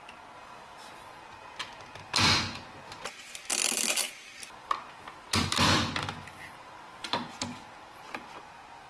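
Plastic air vent being pressed and snapped into a BMW E30 dashboard panel: two sharp clicks about three seconds apart, with a short rattle of plastic clicks between them and a few light taps afterwards.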